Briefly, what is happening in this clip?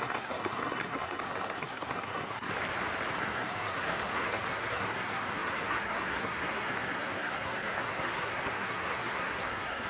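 Eggs frying in hot oil in a pan.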